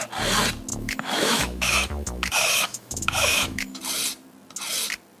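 Small metal needle file rasping over the black 3D-pen plastic surface of a polymer clay sculpture, in about nine short back-and-forth strokes.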